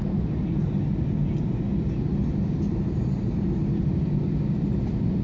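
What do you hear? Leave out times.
Airbus A320 with IAE V2500 turbofans heard from inside the cabin while taxiing: a steady low engine rumble.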